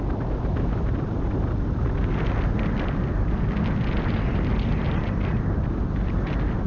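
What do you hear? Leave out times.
A car driving along: a steady low rumble of road and wind noise.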